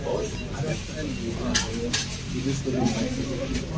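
Indistinct background voices with three sharp clinks of dishes or cutlery, two around the middle and one near the end.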